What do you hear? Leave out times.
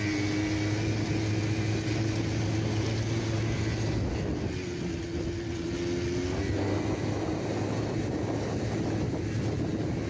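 A vehicle engine running steadily close by.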